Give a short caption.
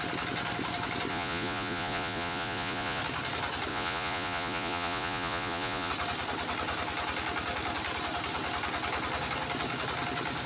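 Stationary single-cylinder diesel engine running steadily under load, driving a circular sawmill blade that is cutting through a soft waru log. A high hiss from the cut grows and fades over the engine's even, rapid firing pulse.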